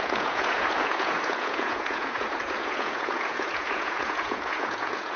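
Audience applauding, many people clapping steadily, starting right after a speaker's closing "thank you".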